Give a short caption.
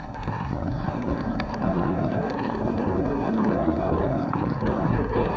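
Wind rushing over the microphone of a moving mountain bike, a steady low rumble mixed with tyre noise on the paving.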